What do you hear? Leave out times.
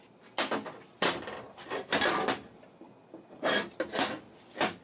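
Irregular clicks and knocks of metal parts being handled, in short clusters with quiet gaps: a piston ring compressor worked on the cylinder of a Briggs & Stratton vertical-shaft engine block as the piston is fitted into the bore.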